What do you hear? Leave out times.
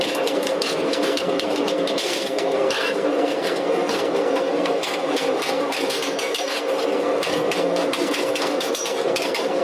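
Workshop machinery running steadily, an electric motor's hum, with many light metallic clicks and taps from metal being worked.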